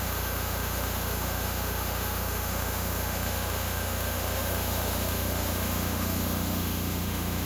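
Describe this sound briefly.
Atlantic Tools 6500-watt diesel generator running steadily, really loud, with a deep, even engine drone.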